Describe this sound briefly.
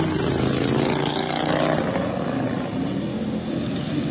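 Several racing lawn mowers' engines running hard as the pack passes close by, the pitches gliding up and down.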